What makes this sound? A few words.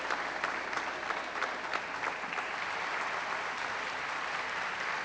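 applause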